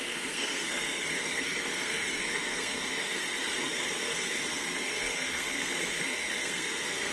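Butane soldering iron (LEXIVON LX-770) burning on its highest setting: a faint, steady gas hiss as the tip heats a heavy battery cable.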